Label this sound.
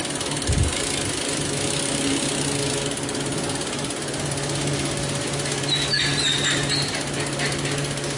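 bicycle freehub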